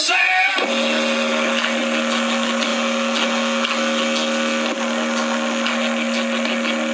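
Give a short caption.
JBL Flip 5 portable Bluetooth speaker playing a bass test track loud, its passive radiator pumping hard and the sound buzzing and distorted.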